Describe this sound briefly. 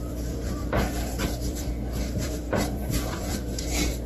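Hands kneading a stiff flour-and-water hardtack dough on a floured wooden board: faint rubbing with irregular soft knocks as the dough is pressed and turned.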